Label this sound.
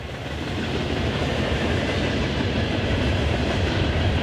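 freight train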